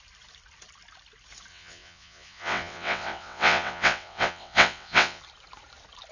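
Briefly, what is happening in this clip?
A small stream trickling over rocks.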